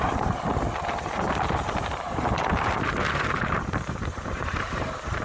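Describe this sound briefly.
Caterpillar diesel excavator running as it digs and swings loads of dirt, its engine rumbling under changing load.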